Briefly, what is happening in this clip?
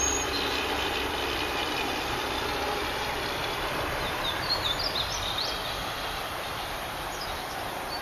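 Outdoor ambience with a steady background hiss.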